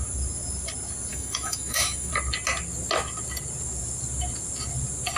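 A few small, sharp clicks and taps of metal and plastic parts, the loudest about two seconds in: the throttle cable being hooked back onto a brush cutter's carburetor linkage.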